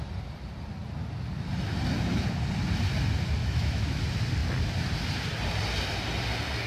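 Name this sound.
jet airliner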